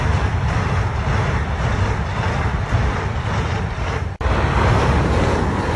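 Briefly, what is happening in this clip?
Trains passing close by, in short clips cut one after another. First a freight train of hopper wagons rolls past with a steady noise of wheels on rail.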